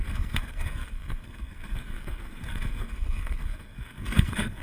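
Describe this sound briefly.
Downhill mountain bike ridden fast over rough forest trail: wind buffeting the mounted camera's microphone, with a rumble from the tyres and a constant run of knocks and rattles as the bike hits roots and rocks.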